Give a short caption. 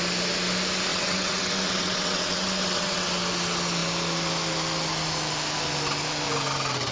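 Turbocharged diesel engine of a pro stock pulling tractor running flat out under load while dragging the weight sled, with a steady high whine above the engine note.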